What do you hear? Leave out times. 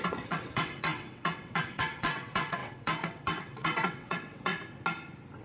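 Two flat metal spatula blades rapidly striking a steel griddle while chopping mutton offal for tak-a-tak.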